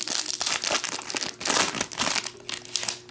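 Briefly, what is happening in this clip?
Foil trading-card pack wrapper crinkling and tearing as it is ripped open by hand.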